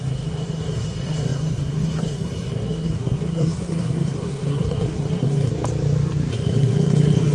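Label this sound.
vehicle engine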